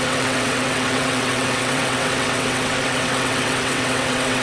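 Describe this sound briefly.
Room tone.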